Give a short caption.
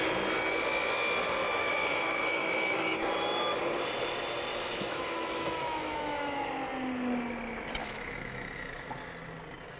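Portable table saw running and ripping a thin hickory strip lengthwise along a marked line.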